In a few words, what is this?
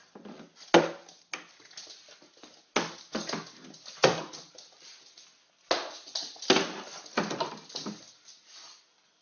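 dog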